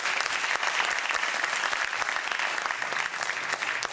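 Studio audience applauding steadily: a dense patter of many hands clapping.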